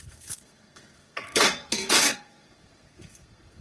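Salt going into a pot of pasta water with a few quick strokes, then two loud metallic clanks of cookware about half a second apart.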